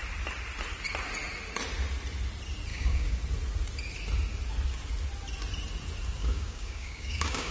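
Badminton doubles rally: sharp clicks of rackets striking the shuttlecock, and short high squeaks of court shoes on the hall floor, over a steady low hum.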